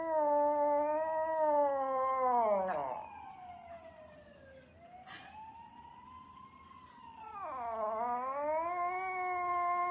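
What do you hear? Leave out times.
A pet animal's long, drawn-out howls. Two loud calls with slowly wavering pitch.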